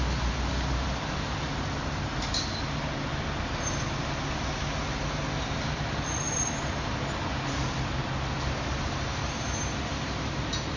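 Diesel engine of a 2017 Spartan Gladiator fire engine running steadily at low speed as the truck pulls out of its station, over street traffic noise, with a few faint clicks.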